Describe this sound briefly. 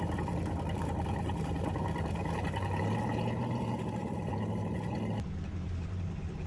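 The 160 hp Chris-Craft V8 of a 1962 Riva Florida runabout running at low revs just after a cold start.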